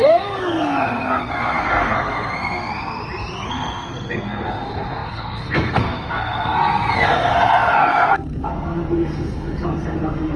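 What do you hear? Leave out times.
Formula E electric race cars passing at speed: a high-pitched electric drivetrain whine that slides down and up in pitch as each car goes by, with several cars overlapping.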